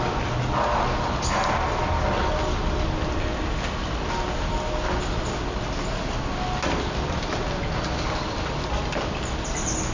Berlin Bürknerstr., backyard window - autumn morning, workers, distant church bells, light rain
an autumn morning, workers, distant church bells, light rain, nothing special happens
(Sony PCM D50)